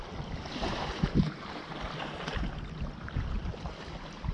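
Wind buffeting the microphone in an uneven low rumble, over a steady wash of surf.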